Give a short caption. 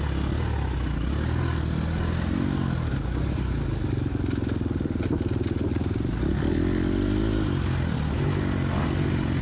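KTM 250 XC-F four-stroke single-cylinder dirt bike engine running hard, its pitch rising and falling again and again as the throttle is opened and closed.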